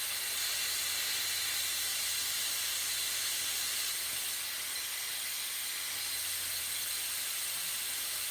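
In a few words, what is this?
milling machine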